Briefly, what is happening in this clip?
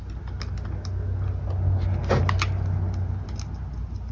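Small hand tools clicking and scraping against an iPad Air's metal frame as a plastic spudger and tweezers pry and peel away the cracked digitizer glass and its adhesive. Scattered sharp clicks.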